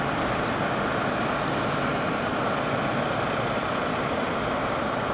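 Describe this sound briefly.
Boeing 737-800's CFM56 jet engines running at taxi power.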